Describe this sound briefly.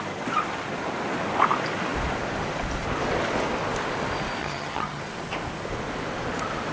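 Wind and sea rushing past a sailboat's hull under full sail, with a few brief sharp knocks and creaks from the rig. Beneath it runs the constant whirring of the boat's generator.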